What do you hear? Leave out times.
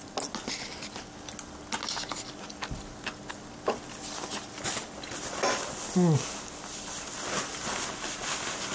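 A person chewing a mouthful of ramen noodles close to the microphone, with many small, irregular wet mouth clicks.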